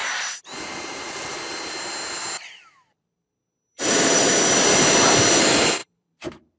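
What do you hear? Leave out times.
Dyson cordless stick vacuum running, a rushing suction noise with a thin steady high whine on top. It comes in a string of short stretches that cut in and out abruptly, with brief silent gaps between them.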